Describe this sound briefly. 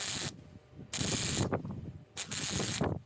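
MIG welder laying short stitch welds on steel.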